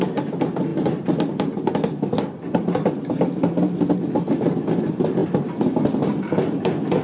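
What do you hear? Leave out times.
A freight train of bulk tank wagons rolling slowly past, with steady wheel-on-rail rumble and a constant run of clicks and clacks from the wheels crossing rail joints.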